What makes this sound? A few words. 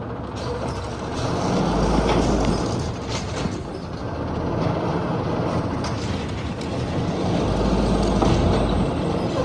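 garbage truck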